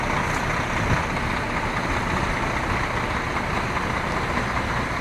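Diesel engines of parked lorries idling together, a steady, even running sound with most of its weight in the low end.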